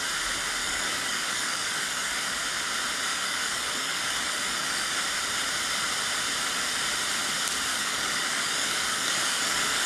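Röder Dämonenfeuer Vulkan firework fountain hissing steadily as it sprays a column of sparks, getting a little louder near the end.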